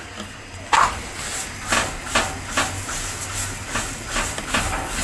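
Kitchen handling noises while a rolled chapati is moved from the rolling board to the stove: one sharp knock about half a second in, then a run of soft taps about two a second over a low steady hum.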